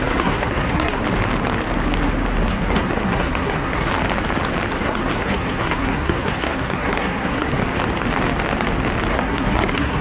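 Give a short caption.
Steady rain falling on wet city paving and street surfaces, an even hiss dotted with many small, sharp drop ticks.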